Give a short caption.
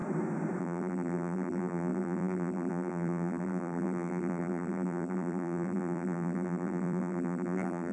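Steady low rumble inside the cabin of a Boeing 757 airliner taxiing on idling engines.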